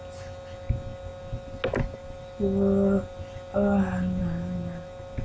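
A boy's voice making two drawn-out wordless sounds, the second slowly sinking in pitch, over a steady electrical hum. A soft knock about half a second in and a sharp knock about one and a half seconds in.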